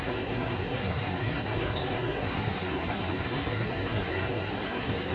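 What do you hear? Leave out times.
Vibratory pile hammer running continuously as it drives a concrete sheet pile: a steady, dense mechanical rattle and drone with no let-up.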